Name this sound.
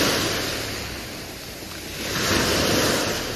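rushing noise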